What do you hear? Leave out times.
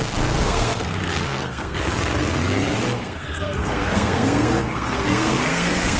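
An old boxy sedan doing donuts: its engine revs up and falls back again and again, with tyres squealing as they spin and smoke.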